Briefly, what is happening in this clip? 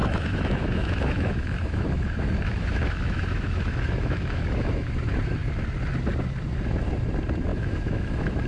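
Motorcycle engine running at road speed with heavy wind rush on the camera microphone, steady throughout.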